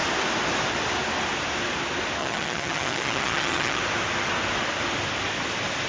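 Steady rushing hiss of a wet city street: rain and tyres on wet tarmac. It is a little louder at the start, then even.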